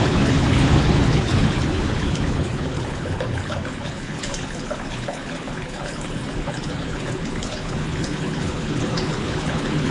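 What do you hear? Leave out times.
Hot-spring water trickling steadily from a wooden spout into an open-air bath.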